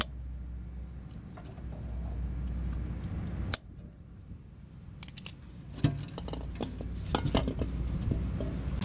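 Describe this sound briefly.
Clicks, scrapes and clatter of pliers and metal and plastic parts being handled while a refrigerator's compressor compartment is taken apart.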